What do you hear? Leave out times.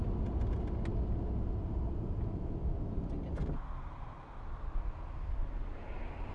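Road and engine noise of a first-generation Toyota Tundra pickup heard from inside the cab while driving at highway speed: a steady, dense rumble and hiss.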